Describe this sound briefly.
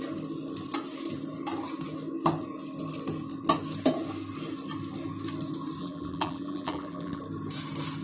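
A steel spatula scraping and clinking against a nonstick frying pan as fried potato tikkis are lifted out, in scattered knocks over a light sizzle of oil. Under it runs a steady hum from the induction cooktop.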